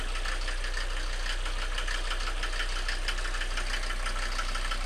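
1990 Mercedes-Benz 300D 2.5 Turbo's five-cylinder turbo diesel idling steadily with diesel clatter shortly after a cold start, settled to an even idle.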